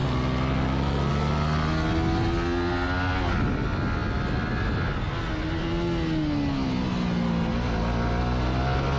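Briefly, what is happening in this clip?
Suzuki GSX-R150's single-cylinder four-stroke engine at racing revs. Its pitch climbs again and again under acceleration and drops sharply on each change or slowdown, over a steady rush of noise.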